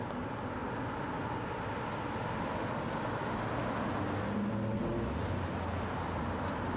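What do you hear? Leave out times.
Road traffic.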